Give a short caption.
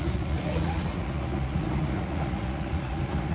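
Sotetsu 8000 series electric train with Hitachi GTO-VVVF drive running at speed, heard from on board.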